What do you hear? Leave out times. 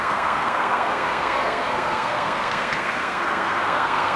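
Four GEnx-2B turbofan engines of a Boeing 747-8 freighter running at low taxi thrust as it turns onto the runway to line up for take-off: a steady jet rush.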